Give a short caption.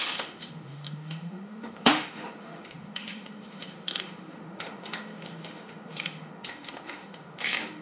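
Socket ratchet clicking in irregular runs, with metal clinks of the socket, as the nuts holding a Porsche 911 camshaft tower to the cylinder head are spun down by hand to take up the slack.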